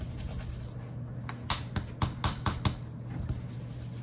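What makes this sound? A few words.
ink dauber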